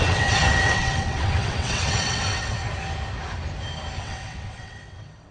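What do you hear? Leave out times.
Loaded limestone hopper wagons of a 900 mm narrow-gauge train rolling past, the wheels squealing with high steady tones over clicking rail joints.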